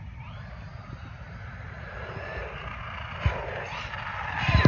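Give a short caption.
Losi Baja Rey 1/10 RC desert truck's electric motor whining as it speeds toward the camera.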